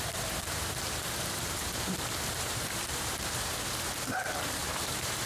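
Steady light rain falling through tree leaves, with scattered drops ticking. A brief vocal sound about four seconds in.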